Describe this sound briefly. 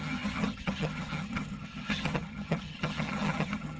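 A freight train of flatcars rolls by, its horn finishing just as the clip begins.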